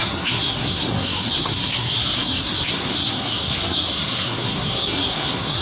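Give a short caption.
Many quick, high-pitched animal chirps, coming thick and fast over a faint steady low hum.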